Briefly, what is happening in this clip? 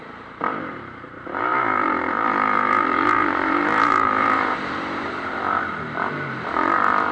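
Motocross bike engine heard from a camera on the bike, revving up hard and dropping off again and again as the throttle opens and closes around the track, with scattered knocks and clatter from the rough ground.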